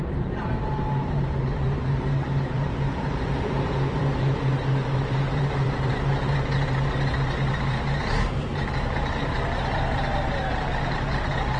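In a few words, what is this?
bus engine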